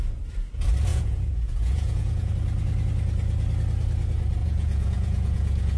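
1966 Ford F100 pickup's engine running, with a short louder surge about a second in, then idling steadily.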